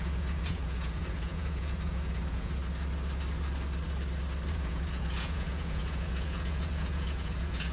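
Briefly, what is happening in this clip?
Log truck's engine idling steadily with a low, even drone.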